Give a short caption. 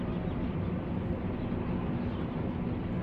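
Steady outdoor background: an even rushing noise with a faint, constant low hum and no distinct events.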